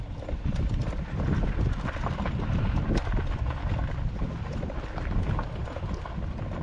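Motokettu vehicle being ridden over rough ground: its running noise comes with irregular clattering knocks, and wind buffets the microphone.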